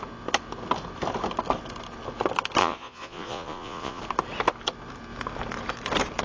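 Stiff clear plastic packaging crackling and crinkling in irregular sharp snaps as it is handled and a hose timer is worked out of it.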